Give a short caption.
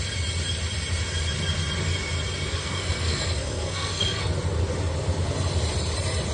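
Freight train of covered grain hopper wagons rolling past on steel wheels: a steady rumble of wheels on the rails.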